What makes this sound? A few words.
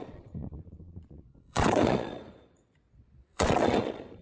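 rifle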